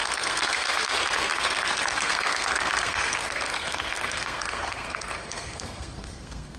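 Audience applause in a hall: dense clapping that thins out and fades away over the last couple of seconds.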